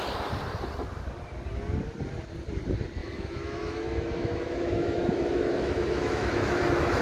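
A van drives past close by at the start, its tyre and engine noise fading away. Then a 1993 Aprilia RS50's 50cc two-stroke engine is heard approaching from a distance: its note climbs in pitch several times, then settles into a steady high note that grows steadily louder toward the end.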